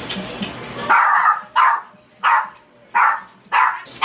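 After about a second of rustling noise, a pet dog starts barking: six sharp barks about two-thirds of a second apart. It is the excited barking she does whenever a familiar man comes in the door.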